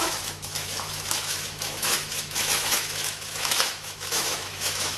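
Plastic poly mailer bag crinkling and rustling continuously as hands pull it open.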